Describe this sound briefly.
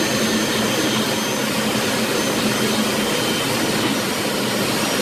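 Jet Provost's Viper turbojet engine and airflow heard from inside the cockpit in steady cruise: a loud, even rush with a faint high turbine whine over it.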